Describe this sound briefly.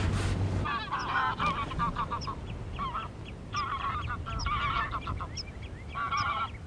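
A flock of geese honking and chattering in repeated bouts.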